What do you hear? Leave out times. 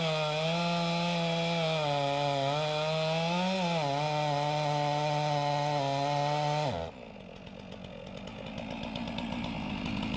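Gasoline chainsaw cutting the felling notch into a large poplar trunk.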